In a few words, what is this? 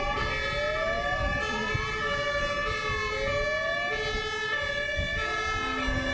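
fire engine siren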